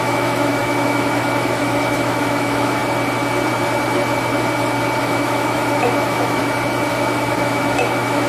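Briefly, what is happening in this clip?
Steady motor-driven whir with a constant high whine, from shop machinery running.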